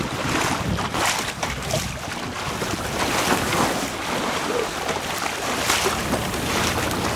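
Wind buffeting the microphone over water rushing and splashing along the hull of a small wooden open sailing boat under way, with brief splashes every second or so.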